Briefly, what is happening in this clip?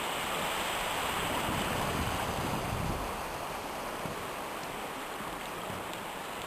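Steady rush of a fast-running creek, running high.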